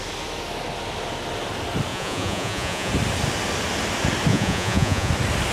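Steady rush of a waterfall. Through the second half, wind buffets the microphone with low rumbles.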